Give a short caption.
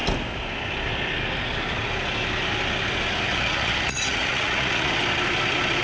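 Heavy diesel truck engines idling steadily.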